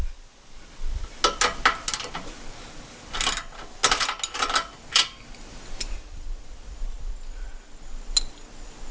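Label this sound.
ratchet wrench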